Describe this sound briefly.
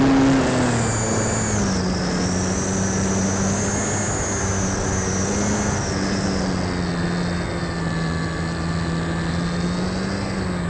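Durafly Tundra RC plane's electric motor and propeller heard from an onboard camera, running with a high whine whose pitch shifts with the throttle.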